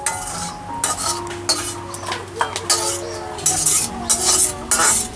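Metal spatula scraping cooked red spinach out of a steel wok into a steel bowl: repeated sharp metal-on-metal scrapes and clinks, about two a second.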